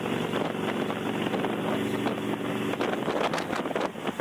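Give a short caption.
Kawasaki Vulcan 800's V-twin engine through V&H Straight Shots pipes with the baffle plug removed, running at a steady cruising speed under way, with wind buffeting the microphone.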